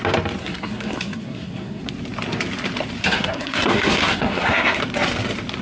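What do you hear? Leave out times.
Unpacking a mushroom grow kit by hand: the clear plastic bag of oyster-mushroom substrate crinkles and the cardboard box and leaflet rustle. The sounds come in irregular bursts with a few sharp clicks.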